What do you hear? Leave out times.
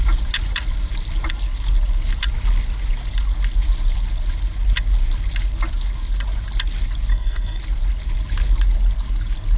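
Water rushing and trickling along a Hobie 16 catamaran's hull under sail, with frequent small splashes and drips, over a steady low rumble of wind on the microphone.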